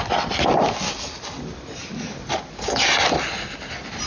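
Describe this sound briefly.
Pages of a large photography book being handled and turned: faint paper rustles and swishes, several times.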